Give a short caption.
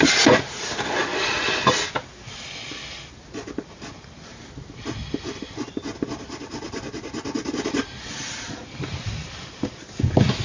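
Coloured pencil shading on paper in rapid short scratchy strokes.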